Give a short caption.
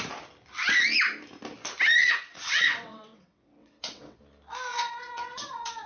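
Children's excited voices with loud high-pitched squeals, over Beyblade spinning tops clicking and clattering against each other and the walls of a plastic bin.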